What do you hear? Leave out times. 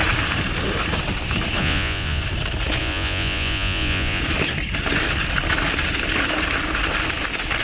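Mountain bike rolling fast down a dirt trail: steady rumbling wind noise on the microphone mixed with tyre and trail rattle.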